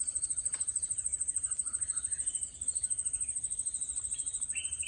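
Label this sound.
insect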